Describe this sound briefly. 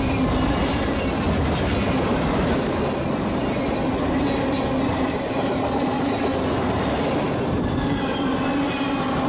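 Freight cars of a passing manifest train rolling by close and at speed: a steady, loud rumble and rattle of steel wheels on the rails.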